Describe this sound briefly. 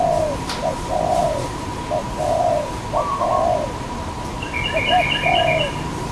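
Spotted dove cooing.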